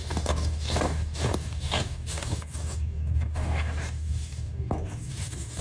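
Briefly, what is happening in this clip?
Hands squeezing and crumbling dyed baking soda, pressed baking-soda star shapes and loose powder, in a stream of soft crunches and crackles.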